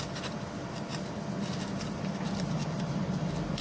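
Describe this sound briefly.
Microfiber cloth rubbing and scrubbing on a mouse's circuit board, wiping flux cleaner off freshly soldered switch joints: a faint scratchy rubbing with many small ticks.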